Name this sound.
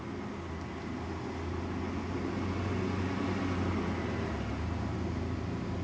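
bus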